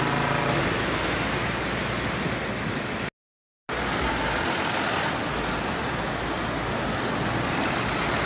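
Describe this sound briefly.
Roadside traffic of heavy trucks.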